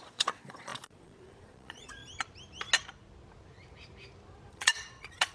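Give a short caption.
Hi-Lift jack being worked up its steel bar by the handle.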